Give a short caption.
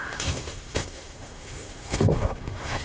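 Rustling and swishing of coloured ribbon streamers being shaken by hand, in short irregular bursts.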